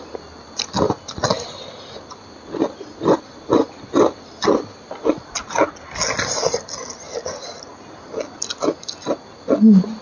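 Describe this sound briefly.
A person chewing and biting a mouthful of rice and food eaten by hand.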